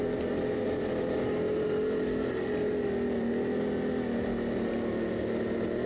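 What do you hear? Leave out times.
Quad bike (ATV) engine running at a fairly steady speed while riding a dirt forest track, heard from on board, with a steady hum over rumbling track noise.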